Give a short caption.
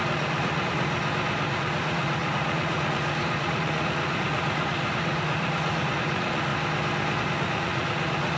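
Mercedes-Benz truck's six-cylinder diesel idling steadily.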